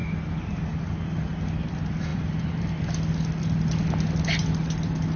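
Footsteps on a concrete path, with small clicks that grow more frequent in the second half, over a low steady hum.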